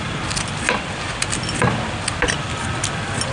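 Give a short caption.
Kitchen scissors snipping dried red chilies over a ceramic bowl.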